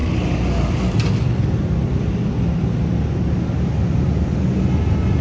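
Steady street traffic noise with a low hum, and one sharp click a little under one and a half seconds in.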